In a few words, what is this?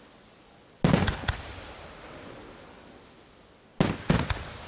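fireworks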